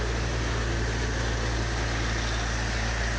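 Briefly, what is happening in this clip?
Portable engine-driven water pump running steadily while pumping floodwater, with the rush of water pouring out of the discharge pipe.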